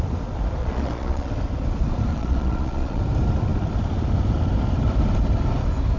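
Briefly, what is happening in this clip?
Suzuki DR650's single-cylinder engine running at low speed, a steady low rumble.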